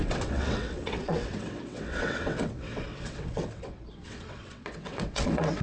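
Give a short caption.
A person leaps from a nightstand onto a bed.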